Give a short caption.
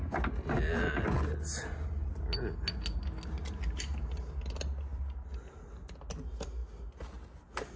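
Scattered sharp clicks and light metallic rattles of hand tools on screws and plastic interior trim.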